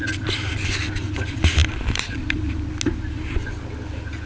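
Passenger ferry's engine running with a steady low drone, with several short sharp knocks over it.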